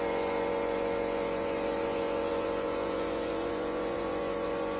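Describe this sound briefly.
Hand-held air spray gun hissing steadily while it sprays a finish, over the constant hum of the machine that feeds it, likely an air compressor.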